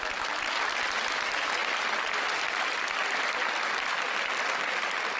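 Large theatre audience applauding: dense, steady clapping from many hands.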